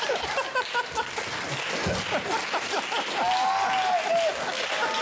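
Studio audience applause with laughter: dense, steady clapping, with laughing voices rising over it from about three and a half seconds in.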